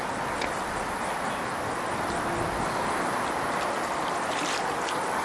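Steady wind rushing over the microphone beside rippled water, with a couple of faint clicks.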